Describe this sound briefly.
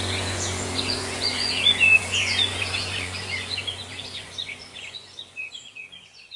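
Small birds chirping and twittering in quick, high, overlapping calls over a steady low drone.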